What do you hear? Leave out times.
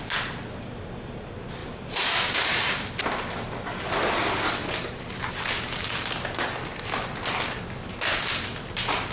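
Cardboard box and plastic pillow packaging being handled: several bursts of rustling and crinkling.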